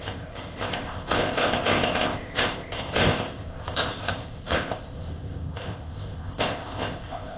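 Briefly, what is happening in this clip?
Silicone spatula scraping and knocking against a stainless steel saucepan while a flour roux is stirred.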